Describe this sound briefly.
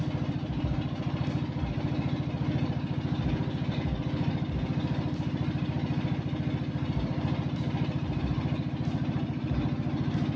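An engine running steadily at an even speed.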